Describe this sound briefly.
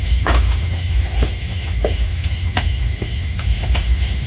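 Metal spoons clicking and scraping against ceramic rice bowls at scattered moments, over a steady low rumble.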